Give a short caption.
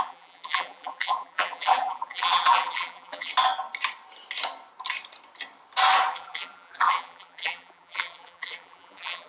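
Shop press being worked to drive a drift down onto a stuck valve guide in a Ferguson TED20 cylinder head.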